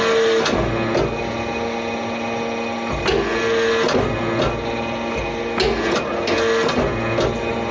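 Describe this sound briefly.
Anyang hydraulic forging press squeezing a red-hot billet.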